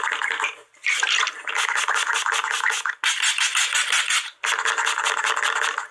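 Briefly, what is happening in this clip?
A spray bottle being sprayed very rapidly close to the microphone.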